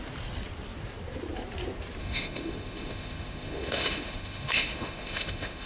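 A dove cooing faintly, with two sharp clicks of long-handled garden loppers a little under a second apart, the second the louder.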